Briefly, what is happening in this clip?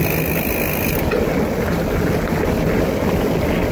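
Bicycle rolling along a dirt trail: a steady rush of knobby tyres over dirt and leaves, with frequent short clicks and rattles from the bike over bumps.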